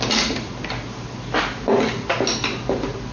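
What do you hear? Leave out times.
Large plastic building bricks, beams and axles being handled and pressed together by hand, giving irregular clicks and clacks throughout.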